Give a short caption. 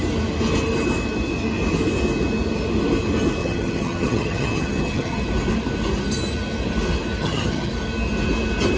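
Freight train cars rolling past on the rails: a steady rumble and clatter of steel wheels, with a thin high squeal on and off.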